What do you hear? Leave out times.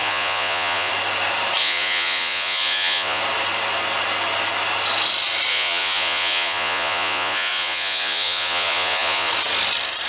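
Electric disc sander running with a steady motor hum while a small wooden block is pressed against the sanding disc, the grinding noise swelling and easing as the wood meets the disc.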